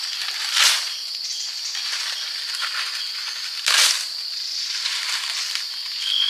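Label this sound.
strikes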